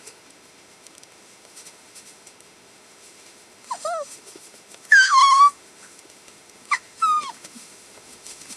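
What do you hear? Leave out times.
Five-week-old collie puppies whimpering and yelping in high-pitched cries that fall in pitch. A few sharp taps come first.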